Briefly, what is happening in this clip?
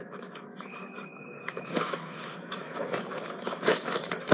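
Paper microwave-popcorn bag crinkling and tearing as it is ripped open along the top and pulled apart by hand, with many short crackles.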